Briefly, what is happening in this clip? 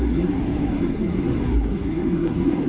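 Steady cabin noise of a Boeing 737-800 taxiing: a low rumble from its CFM56 engines at taxi power and the rolling of the airframe, with a faint steady whine above it.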